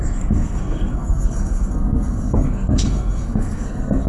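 Whiteboard marker writing on a whiteboard: quiet, scratchy strokes of the felt tip, with a few light ticks as the pen touches down, mostly in the second half.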